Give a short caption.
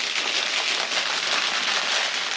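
Sheets of packing paper crinkling and crackling as they are folded by hand around a sweater.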